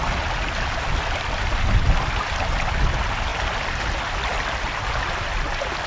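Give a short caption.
Small stream running and trickling over rocks, a steady rushing.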